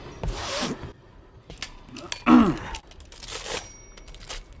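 A hand-operated bus ticket machine being worked as a paper ticket is issued and torn off: three short rasping, clattering bursts with sharp clicks between them. The loudest burst, about two seconds in, has a falling squeal in it.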